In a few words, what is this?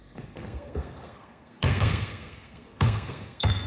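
basketball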